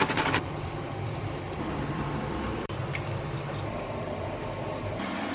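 A can of spray oil rattles as it is shaken over a non-stick frying pan, over a steady low mechanical hum. Near the end, a crackling hiss of food starting to sizzle in the pan joins in.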